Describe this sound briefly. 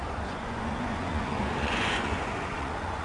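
Steady rumble of road traffic.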